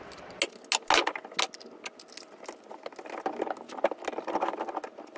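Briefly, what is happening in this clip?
Metal parts clinking, knocking and scraping as a combat robot's drum weapon, with its bearings and spacers, is worked by hand into the chassis.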